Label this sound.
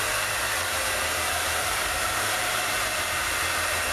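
hair dryer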